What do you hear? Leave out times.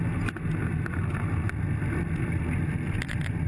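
Steady wind rush and road rumble on the microphone of a handlebar-mounted camera on a moving bicycle, with frequent small clicks and rattles as the bike rolls over rough pavement.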